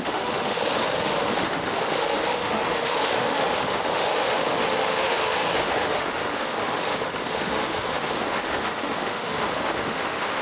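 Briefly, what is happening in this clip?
Farm tractor's diesel engine running steadily.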